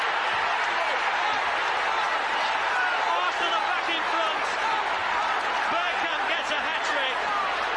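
Football stadium crowd, a steady roar of many voices.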